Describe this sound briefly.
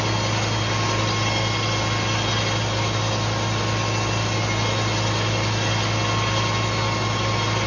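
Frick circular sawmill sawing a red oak log over the steady low drone of its power unit.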